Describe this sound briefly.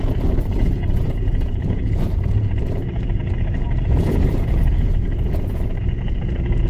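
A 4WD driving on a sandy, corrugated desert track, heard from inside the cabin: a steady engine and tyre rumble with frequent knocks and rattles.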